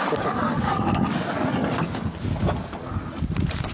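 A lioness struggling with a waterbuck she has pulled down. A drawn-out animal call comes in the first second or so, over rustling and a few sharp knocks from the struggle in the grass.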